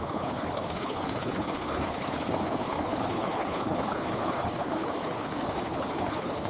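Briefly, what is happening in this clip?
Steady rumbling wash of surf breaking on the beach, mixed with the running drone of a wooden fishing boat's engine as it comes in through the waves.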